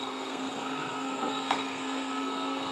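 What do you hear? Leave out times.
Big Boss Swirlio frozen fruit dessert maker's electric motor switching on.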